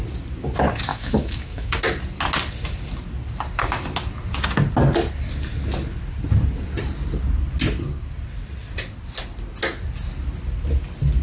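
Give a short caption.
Irregular light clicks and taps from hands handling heat tape and sublimation paper: tape pulled from a dispenser, torn off and pressed down onto the paper over a mouse pad.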